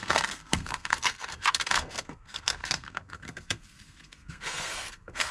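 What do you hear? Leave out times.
Vinyl wrap film being worked onto a car door with a handheld wrap squeegee.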